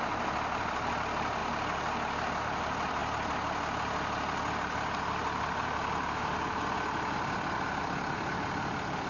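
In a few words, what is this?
diesel engine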